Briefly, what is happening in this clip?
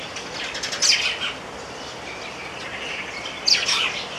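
Short, high chirps scattered irregularly throughout, over steady low background noise.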